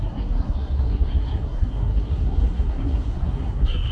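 Wind buffeting the microphone with a low rumble, with birds chirping faintly over it and one clearer chirp near the end.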